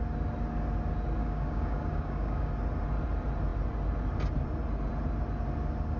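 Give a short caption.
Steady in-cabin running noise of an air-cooled Porsche 911 with its flat-six engine, a deep rumble from the engine and road.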